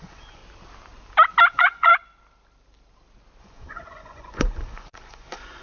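A wild turkey gobbles: four quick, loud, wavering pulses about one and a half seconds in. A fainter wavering call follows a couple of seconds later, then a sharp click.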